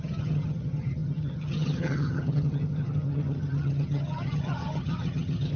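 Engine of an off-road jeep stuck in a mud pit, running steadily, a little louder about half a second in and again around two seconds in, with spectators' voices over it.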